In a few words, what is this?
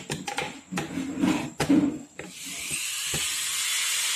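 rotary tool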